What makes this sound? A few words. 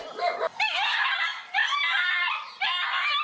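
dog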